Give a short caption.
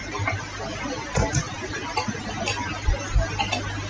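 Sharp clicks of a computer mouse, about six in all, including two quick double clicks, over a steady low hum.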